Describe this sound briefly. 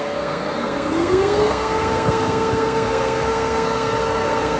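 Bissell CrossWave Cordless Max wet-dry vacuum running its self-cleaning cycle, the motor and brush roll spinning in the base tray with a steady whine.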